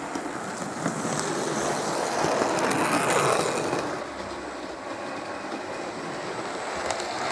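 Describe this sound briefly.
H0-scale model train running along the layout's track, a steady clattering rumble of wheels on the rails with fine clicks.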